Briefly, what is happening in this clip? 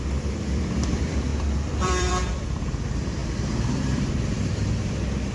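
Steady low rumble of vehicle engines in slow traffic on a steep hairpin bend.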